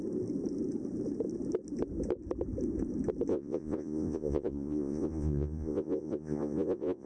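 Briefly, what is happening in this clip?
Underwater ambience picked up by a submerged camera: a dense, muffled rumble of water with constant fine crackling clicks.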